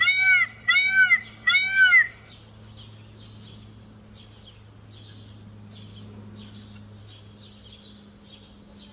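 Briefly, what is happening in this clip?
Indian peafowl (peacock) calling.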